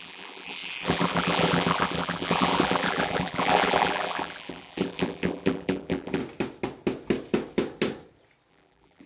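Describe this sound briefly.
Handheld electric paddle mixer running in a plastic bucket, churning wet cement mortar.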